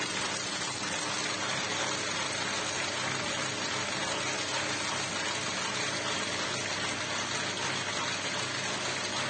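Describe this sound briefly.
Braiding machine running: bobbin carriers circling and geared take-up rollers turning, making a steady, even mechanical whir with a low hum beneath it.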